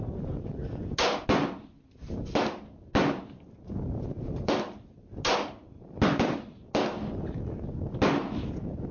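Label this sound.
pistol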